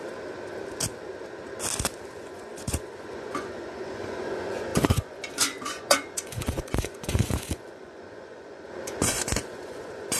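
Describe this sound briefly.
Stick-welding arc on thin galvanized sheet steel, struck in many short crackling bursts as small tack welds are laid, over a steady background hum.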